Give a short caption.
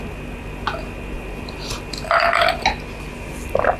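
A person eating a plate of stir-fried instant noodles: scattered short clicks and smacks of chewing and cutlery.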